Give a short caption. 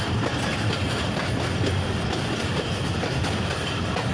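A Pakistan Railways passenger train running, heard from on board: a steady, loud rumble of the moving coaches with irregular clicks of the wheels over the rail joints.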